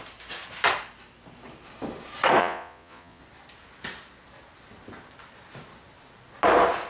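Wooden boards being handled and set down: a few knocks and scrapes of board against board and the bench, the loudest two knocks close together near the end.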